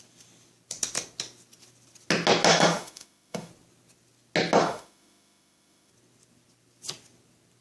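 Playing cards being handled and tapped together on a wooden table: short clusters of quick clicks and rattles about one, two and a half and four and a half seconds in, with a couple of single clicks between.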